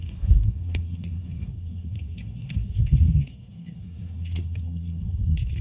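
Tent pole sections clicking and clinking together as a segmented tent pole is folded up, over a steady low rumble. A louder low thump comes about three seconds in.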